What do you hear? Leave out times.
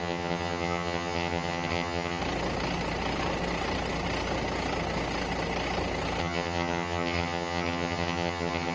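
Mobile crane's diesel engine running steadily, a constant even hum that neither rises nor falls.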